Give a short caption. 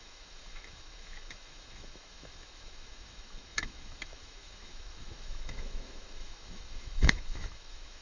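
Underwater sound picked up through a dive camera's housing: a steady low rumble with about half a dozen sharp, scattered clicks, the two loudest coming close together later on.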